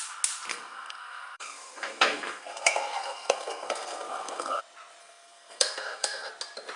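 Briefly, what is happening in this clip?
Coffee being made: a run of clinks and knocks from a metal spoon, a coffee tin and a ceramic mug, ending with a teaspoon stirring and clinking inside the mug.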